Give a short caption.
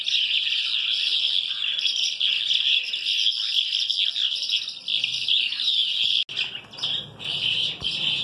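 Many caged birds chirping at once in a dense, continuous high chatter.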